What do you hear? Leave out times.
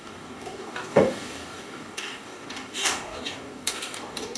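Hard clicks and knocks of a small LED video light panel being handled and fitted onto its mount on a microphone-stand arm.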